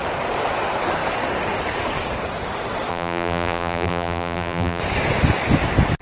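Steady rushing noise of waves on the shore and wind on the microphone, with a few low buffeting gusts near the end before the sound cuts off suddenly.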